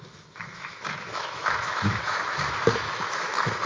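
An audience applauding, the clapping building up about a second in, with a few footsteps thumping on the stage.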